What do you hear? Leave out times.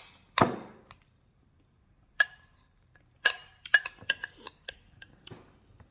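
Mouth sounds of someone eating cake and ice cream, chewing and smacking, with sharp clicks of a metal spoon against a ceramic bowl scattered throughout.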